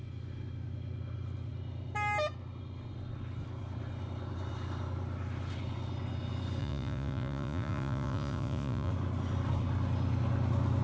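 ÖBB class 2143 diesel-hydraulic locomotive approaching under power, its diesel engine drone growing steadily louder. It gives one short horn blast about two seconds in.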